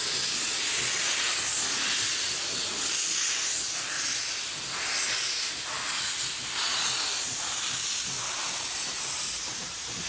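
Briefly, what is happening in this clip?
Doubleheaded NSW steam locomotives 2705 and 3016 drawing a passenger train past, with a loud, steady hiss of steam venting at the front engine's cylinders.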